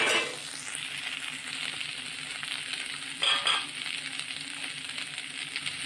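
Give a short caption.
Potato sticks sizzling in hot oil in a metal kadai, stirred and turned with a perforated metal spatula that scrapes and clinks against the pan now and then.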